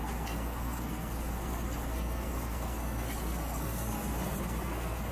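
Steady rushing noise with a low hum from the table barbecue grill as beef ribs sizzle on the grate, with a few faint metal clicks of tongs and scissors.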